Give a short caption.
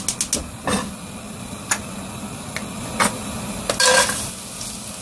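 Dried anchovies being dry-stir-fried in a nonstick wok, pushed around with a silicone spatula: irregular rattling, scraping and light sizzling.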